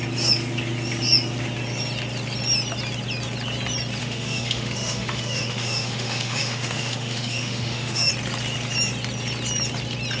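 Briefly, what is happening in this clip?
A crowd of newly hatched quail chicks peeping in many short, high cheeps, over the steady low hum of the incubator cabinet.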